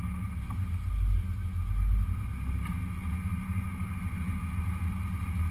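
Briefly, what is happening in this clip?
A rigid-hull fast rescue boat's engine running at idle, with scattered knocks and clunks.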